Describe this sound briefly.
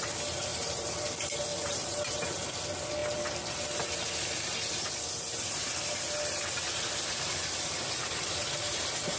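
Ribeye steak sizzling steadily as it fries in a hot stainless steel pan.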